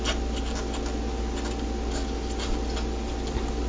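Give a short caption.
Stylus tapping and scratching on a drawing tablet in short irregular clicks as handwriting is written, over a steady low hum.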